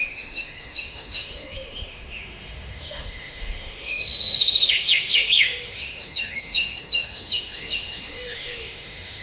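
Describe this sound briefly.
Small songbirds singing outdoors.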